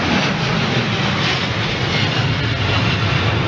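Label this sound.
jet airliner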